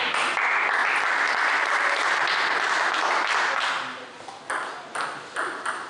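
Spectators applauding for about four seconds after a point. Then a table tennis rally: the ball clicking sharply off the table and bats, about three hits a second.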